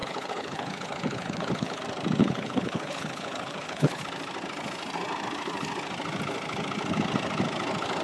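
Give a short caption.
New Holland Al Ghazi tractor's diesel engine idling.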